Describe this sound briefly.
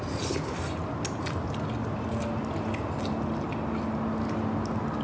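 A person eating instant ramyeon noodles: slurping and chewing, with many small sharp clicks through it.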